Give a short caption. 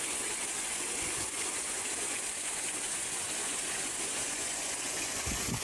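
Fountain water falling in streams from a disc atop a stone pillar into a round basin, splashing steadily.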